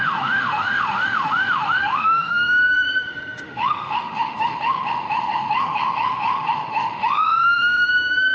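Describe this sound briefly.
Emergency vehicle siren sounding in street traffic.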